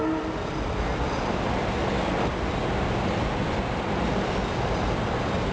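Hyundai Rotem Silverliner V electric multiple-unit train running close by: a steady rumble and rush, with a brief chord-like tone fading out about half a second in.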